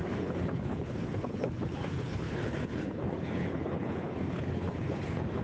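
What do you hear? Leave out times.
Steady rush of wind on the microphone of a moving Honda Click 125i scooter at about 40 km/h, with the scooter's engine and tyre noise running under it.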